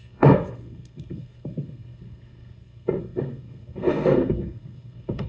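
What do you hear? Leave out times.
Hands handling a brass caliper rule against a pine board.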